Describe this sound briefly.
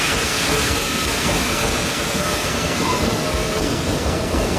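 JR East E001 series 'Train Suite Shiki-shima' cruise train running past along a station platform: a steady noise of wheels on rails and running gear.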